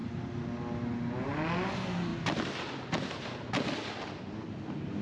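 A modified car's engine revs up over about a second, then its exhaust gives three loud backfire cracks about half a second apart.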